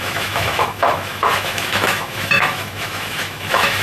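A handful of faint, sharp clicks and knocks of kitchen utensils being handled, spread over a few seconds.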